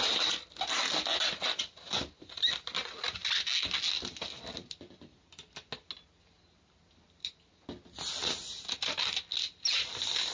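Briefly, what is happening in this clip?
Latex 260 modelling balloons being twisted and wrapped by hand, latex rubbing and squeaking against latex in long stretches of dense scratchy noise, with a couple of short pauses in the handling.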